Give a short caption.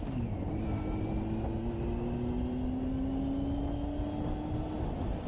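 Honda Hornet CB600F inline-four engine heard from the rider's seat, pulling up through the gears with its pitch rising and dropping back at each upshift.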